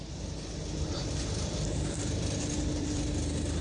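Low, steady hum of an idling diesel coach engine heard inside the coach, with a faint steady whine joining about a second in.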